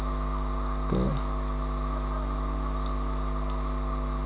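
Steady electrical hum in the recording, a low drone with a stack of steady tones above it, and a few faint clicks.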